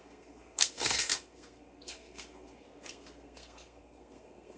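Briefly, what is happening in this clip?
Crunching bites and chewing of a crisp, flat piece of fried food.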